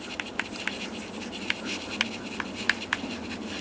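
Chalk writing a word on a blackboard: a run of quick, irregular taps and short scratches.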